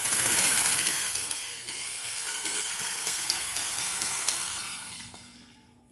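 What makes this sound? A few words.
electric drill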